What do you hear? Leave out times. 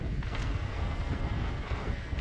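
Wind buffeting an action camera's microphone as a freeride mountain bike rolls fast down a dirt trail, with steady tyre noise and frequent small knocks and rattles from the bike over bumps.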